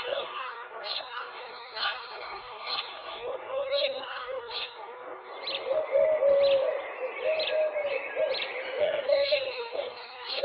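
Garden birds calling: one repeats a short, sharp high call about once a second, while a dove coos in low phrases of a few notes, over a steady background hiss.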